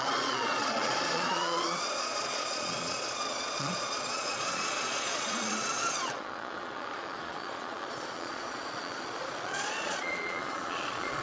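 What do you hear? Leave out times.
Small electric motors and hydraulic pumps of RC construction models whining, rising and falling in pitch as they work, over a dense steady hiss.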